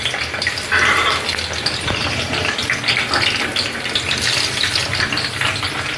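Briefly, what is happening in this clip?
Eggplant slices frying in hot oil in a pan, a steady crackling sizzle.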